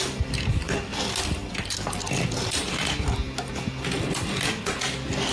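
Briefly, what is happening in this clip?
Small plastic transforming toy cars being handled and pushed on a tabletop: irregular clicks and clacks of plastic parts, with a few low knocks.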